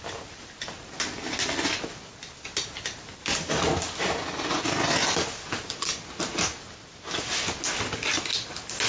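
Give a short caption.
Packing tape on a cardboard box being cut and slit with a small handheld blade: irregular scrapes, clicks and crackles of tape and cardboard.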